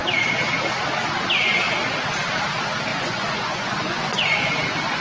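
Infant long-tailed macaque crying: three short, high-pitched calls, each sliding down in pitch and then held briefly, about a third of a second in, at about a second and a half, and about four seconds in. The third opens with a sharp click, over a steady outdoor hiss.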